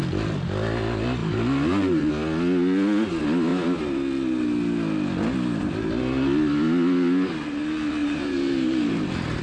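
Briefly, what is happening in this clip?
Motocross dirt bike engine being ridden hard: its pitch climbs and drops again and again as the rider works the throttle and gears. The throttle shuts off briefly a few times.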